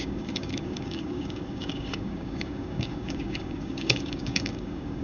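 Light clicks and taps of small hand tools being handled, a measuring caliper set against the jaw of bail-making pliers, with the sharpest click about four seconds in. A low steady hum of room tone lies underneath.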